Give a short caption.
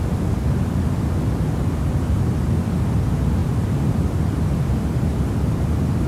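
Steady, soft noise with no breaks or changes, a deep even rush weighted toward the low end and thinning out in the highs.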